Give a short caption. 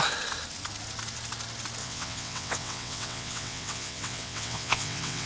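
Orchard frost-control system running: a steady spraying hiss with fine pattering like water droplets.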